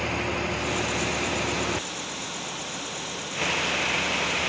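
Steady running noise of a passenger train heard from inside the carriage: a loud even rush with a low hum under it. It drops abruptly to a quieter level about two seconds in and comes back up about a second and a half later.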